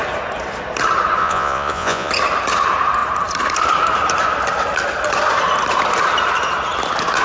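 Pickleball paddles striking a plastic ball: sharp pops at irregular intervals, ringing in a large indoor dome, over a steady background din.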